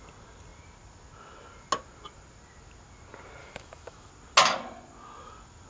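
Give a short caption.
Handling noises at an open air-conditioner condenser: scattered sharp clicks and knocks as tools and parts are moved and the run capacitor is handled.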